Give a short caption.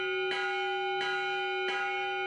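Large bell-metal church bell rung by swinging its clapper by hand.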